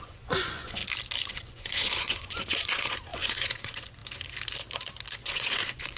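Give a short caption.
Foil wrapper of a Yu-Gi-Oh booster pack being torn open and crinkled by hand.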